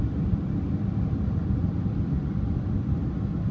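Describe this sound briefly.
Boeing 767-300ER's two Pratt & Whitney PW4060 turbofans at climb thrust just after takeoff, heard inside the cabin over the wing: a loud, steady, deep rush of engine and air noise with a faint high whine above it.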